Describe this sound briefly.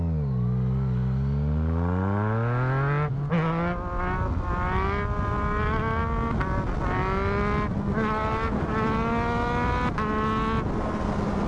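Yamaha MT-09's three-cylinder engine, with a full aftermarket exhaust, accelerating hard from a launch.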